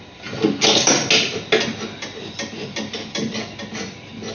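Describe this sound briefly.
Metal clicking and rattling from a ride-on mower's cutter-deck belt, pulleys and tension bracket as they are moved by hand.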